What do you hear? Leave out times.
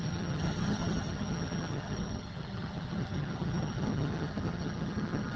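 The four motors and propellers of a Q450 quadcopter in flight, heard from the camera on board: a steady whining hum whose pitch wavers slightly as the throttle changes.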